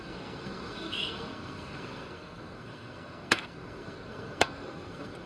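A metal ladle clanking twice against a large metal cooking pot while pulao rice is stirred, the two knocks about a second apart past the middle, over steady street background noise.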